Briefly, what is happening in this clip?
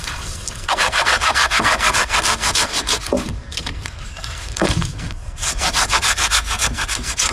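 Hand saw cutting through a pine pole in several spells of quick back-and-forth strokes, with a single sharp knock between spells.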